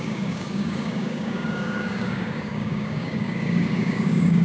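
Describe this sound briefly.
Motor vehicle engine running nearby.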